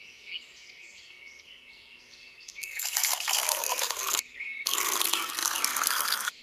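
Juice being poured from a glass jug into drinking glasses: two pours of about a second and a half each, with a short break between them, starting about two and a half seconds in.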